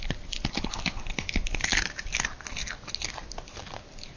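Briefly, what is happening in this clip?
A Pomeranian crunching and chewing dry dog kibble close to the microphone, in irregular bursts of crisp crunches.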